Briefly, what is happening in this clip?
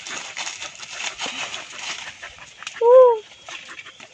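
Leaves and branches rustling and crackling as a pet monkey scrambles through dry leaf litter and up into a tree.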